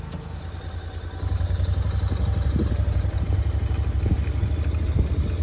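A vehicle engine idling with a low, evenly pulsing rumble that gets louder about one and a half seconds in.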